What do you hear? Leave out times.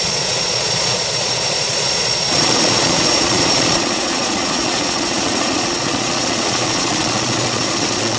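Agricultural spray plane's engine running close by, a steady loud noise with a high whine, changing abruptly several times.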